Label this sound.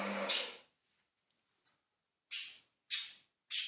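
coffee machine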